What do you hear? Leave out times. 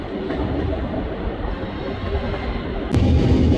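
Busy bus-station ambience: steady traffic noise and people's voices.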